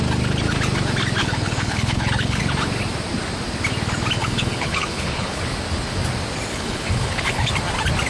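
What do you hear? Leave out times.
Bulbuls calling around a caged decoy: scattered short chirps.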